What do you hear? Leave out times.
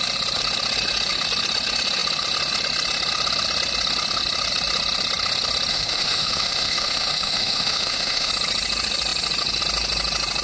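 Small brass model Stirling engine running on a tea-light candle, its pistons and flywheel making a steady, rapid mechanical rattle.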